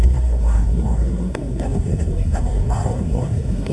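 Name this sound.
car engine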